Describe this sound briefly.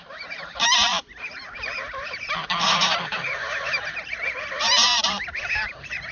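A flock of domestic geese honking, many calls overlapping.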